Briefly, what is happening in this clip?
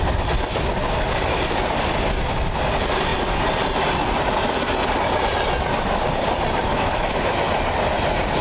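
Freight train cars (covered hoppers, autoracks) rolling past at speed: a steady, loud rumble of steel wheels on rail with clickety-clack over the rail joints.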